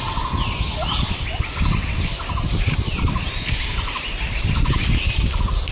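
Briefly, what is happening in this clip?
Rural outdoor ambience: a steady high insect drone with birds chirping over and over.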